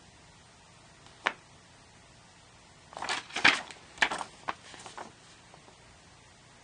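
Folded paper booklet being handled and opened out: a single short crackle about a second in, then a burst of paper rustling and crinkling from about two and a half to five seconds in.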